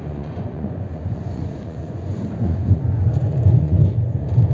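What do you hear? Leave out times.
Moving tram heard from inside.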